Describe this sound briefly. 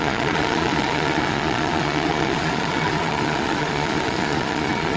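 Fire ladder truck backing into its station bay.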